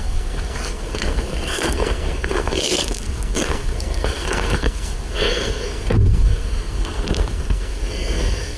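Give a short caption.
Scattered light crunches and clicks of footsteps on dry leaves and gravel.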